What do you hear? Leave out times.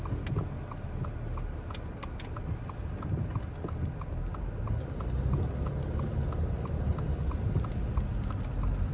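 Car's right-turn signal ticking in an even rhythm inside the cabin, over a low engine and road rumble with scattered thumps.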